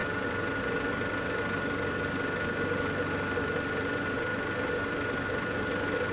berlin: friedelstraße - the city, the country & me: water pump
sewer works site, water pump, water flows into a gully
the city, the country & me: february 6, 2014